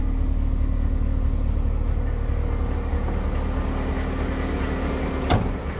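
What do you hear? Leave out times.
Renault Premium 320 DCI truck's straight-six diesel idling steadily, heard from inside the cab.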